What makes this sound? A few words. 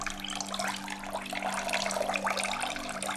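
pouring water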